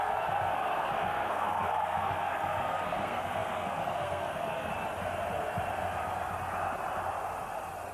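Stadium crowd noise from a large football crowd: a steady, dense din of many voices that eases off over the last few seconds.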